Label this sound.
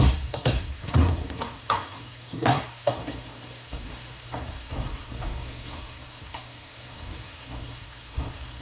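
cutting board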